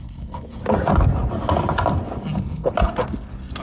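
Plastic fuel filler cap handled and brought to the filler neck of an Audi: several short clicks and knocks of plastic, spread over the last three seconds.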